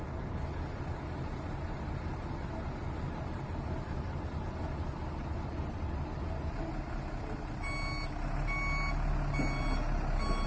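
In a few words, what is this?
reversing alarm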